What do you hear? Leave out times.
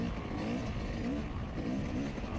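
Dirt bike engine running under the rider, its pitch rising and falling again and again as the throttle is opened and closed and the gears change, over a steady low rumble of wind on the microphone.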